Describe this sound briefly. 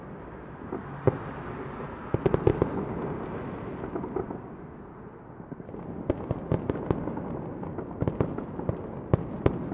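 Fireworks going off: a continuous run of sharp pops and cracks over a steady wash of bursts.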